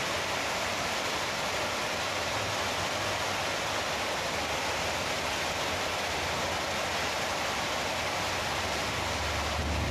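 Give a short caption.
Floodwater rushing through a concrete river channel: a steady, even roar of fast, turbulent water.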